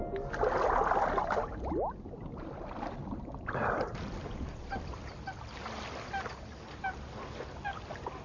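Water splashing and churning in bursts, then a bird calling over and over in short falling notes, two or three a second.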